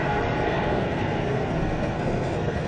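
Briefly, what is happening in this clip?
A helicopter's engine and rotors running steadily: a constant drone with a faint high whine.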